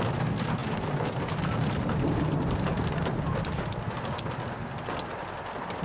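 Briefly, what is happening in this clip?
Thunderstorm.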